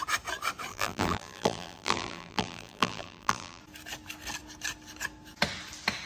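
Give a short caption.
Hand scraper scraping caked old grease and dirt off an excavator's toothed swing (slewing-ring) bearing.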